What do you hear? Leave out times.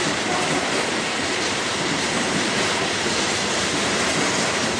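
Loaded coal hopper cars of a freight train rolling past: steady wheel-on-rail noise with faint repeated clicks.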